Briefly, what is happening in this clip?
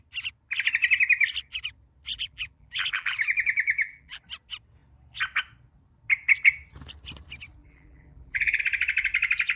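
Yellow-vented bulbul nestlings begging in the nest.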